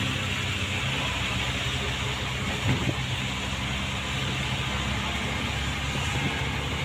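Auto-rickshaw engine running steadily as it drives along, heard from inside the open-sided cab with rushing wind and road noise.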